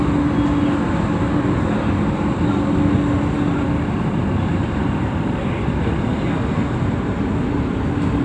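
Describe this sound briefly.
Steady drone of a passenger ferry's diesel engines: a constant low hum over an even rushing noise.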